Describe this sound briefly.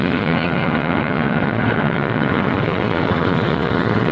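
Motorcycle engine running steadily while riding along a road, with wind noise.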